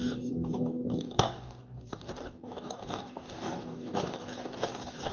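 Clear plastic wrapping crinkling and rustling as hands unwrap a plastic carry-bag dispenser, with one sharp click about a second in.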